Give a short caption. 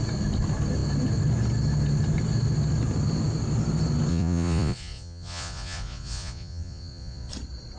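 Steady night chorus of crickets and other insects, a continuous high-pitched shrilling in two even tones, over a low background rumble.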